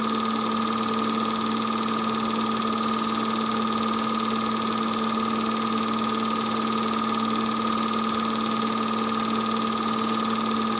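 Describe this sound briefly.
8mm film projector running: a steady mechanical hum of motor and fan with a few constant pitched tones, unchanging throughout.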